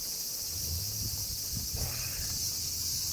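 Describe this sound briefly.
Steady high-pitched chorus of insects, unbroken throughout.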